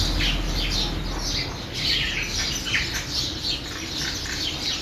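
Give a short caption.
Nature recording of many birds calling.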